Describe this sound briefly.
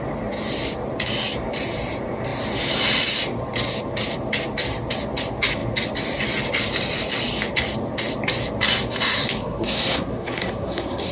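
A paintbrush scratching across paper in many short, irregular strokes, some longer than others.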